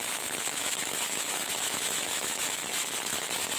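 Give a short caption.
Heavy rain falling steadily, a dense crackle of countless drops hitting water and leaves.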